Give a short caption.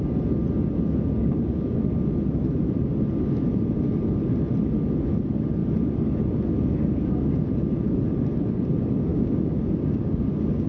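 Airbus A320 cabin noise in flight: a steady, unbroken rumble of engines and rushing air, with a thin steady whine over it.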